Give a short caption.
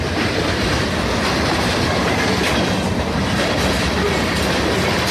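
Cars of a manifest freight train rolling past, the steady rumble of the cars broken by wheels clacking over rail joints.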